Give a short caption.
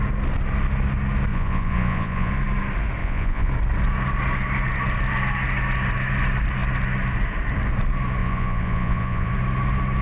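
Cabin noise of a car cruising on a concrete motorway: a steady engine hum under loud tyre and road rumble.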